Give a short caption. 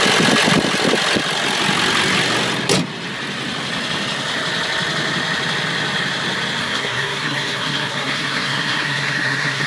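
Ford 7.3-litre Powerstroke V8 turbo diesel idling, a loud irregular diesel clatter heard close at the engine bay.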